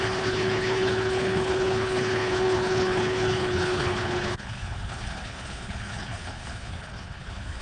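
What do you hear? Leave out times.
New Holland tractors pulling Bergmann manure spreaders as they spread, engine running under load with a steady whine over it. The sound grows gradually louder.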